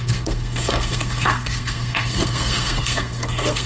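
Cardstock being folded and handled by hand: faint, scattered rustles and light taps of stiff paper, over a low steady hum.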